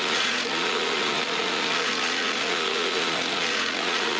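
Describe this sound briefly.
Small engine driving a forage chopper (chaff cutter) as green leafy fodder is fed through and cut. It runs steadily and loud, its note wavering slightly over and over as it takes the load.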